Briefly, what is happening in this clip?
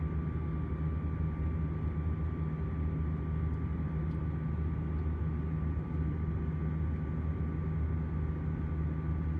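Airbus A320 cabin noise in the climb: a steady deep rumble of engines and airflow, with a steady whine over it.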